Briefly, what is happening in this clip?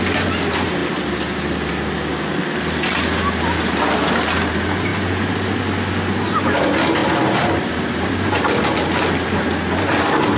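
Halla 130W wheeled excavator's diesel engine running under load while its bucket scrapes and scoops broken concrete, with repeated knocks and clanks of rubble.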